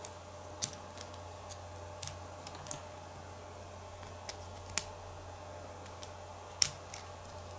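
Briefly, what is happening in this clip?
Plastic K'nex rods and connectors clicking as they are snapped together by hand: scattered, irregular sharp clicks.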